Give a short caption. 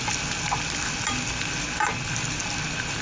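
Sliced onions sizzling steadily in hot oil in a non-stick pot as they are stirred, with a few sharp knocks of the spatula against the pan.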